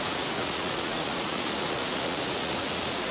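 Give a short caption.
Waterfall: a steady, unbroken rush of falling water, with no change in level.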